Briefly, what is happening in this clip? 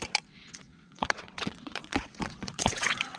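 Plastic duck decoys being gathered and tossed in shallow marsh water: irregular sloshing and splashing with sharp knocks scattered throughout.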